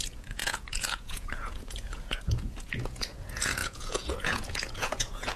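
Close-miked cracking and crunching of braised crayfish shell being broken open and bitten, with chewing in between: many irregular sharp crackles.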